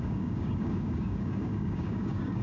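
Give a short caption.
Steady low rush of engine and airflow noise inside the cabin of a Boeing 737-800 airliner descending on its approach to land.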